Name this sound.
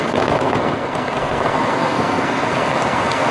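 fireworks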